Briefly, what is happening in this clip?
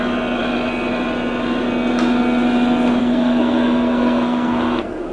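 HP LaserJet M1132 MFP laser printer going through its power-on warm-up cycle: two sharp clicks.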